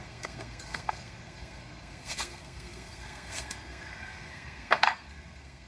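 Scattered light metallic clicks and clinks of the saw chain, steel guide bar and wrench being handled while the bar and chain are fitted onto the bar studs of a Stihl MS 170 chainsaw, with a sharper double clink about four and a half seconds in.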